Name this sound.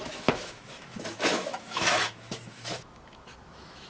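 power drill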